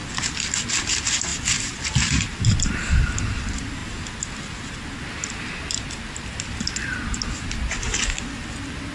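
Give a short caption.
Snap-off utility knife blade slicing through a San Pedro cactus stem: faint crisp clicks and crunches in two runs.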